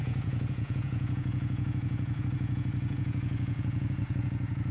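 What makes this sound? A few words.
motorcycle engine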